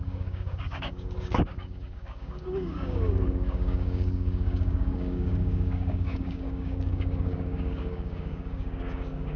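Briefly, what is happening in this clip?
A helicopter droning steadily overhead with an even, fast pulsing.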